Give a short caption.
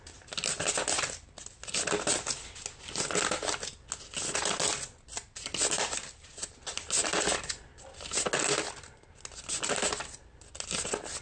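US dollar bills being counted by hand.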